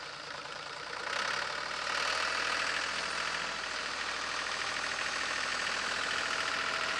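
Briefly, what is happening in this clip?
1994 John Deere 5200 tractor's three-cylinder diesel engine running as the tractor is driven.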